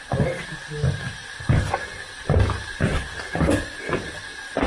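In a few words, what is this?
footsteps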